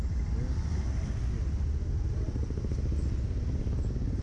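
Motorcycle ride through traffic: the bike's engine running along with a steady low rumble of wind on the on-board camera's microphone.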